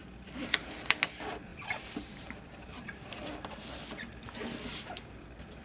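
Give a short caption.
Handling of a photo print.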